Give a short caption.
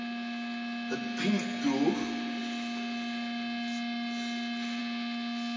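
A steady electric hum made of several held tones.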